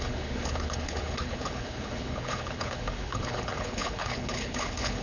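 Small irregular metal clicks and ticks as washers and a nut are fitted by hand onto a bolt through a metal solar-panel mounting foot, over a low steady hum.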